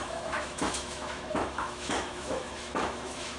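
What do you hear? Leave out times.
Irregular kitchen clatter.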